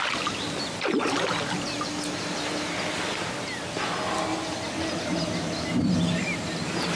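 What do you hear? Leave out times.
A hooked carp splashing and thrashing at the surface close in while being played on a rod.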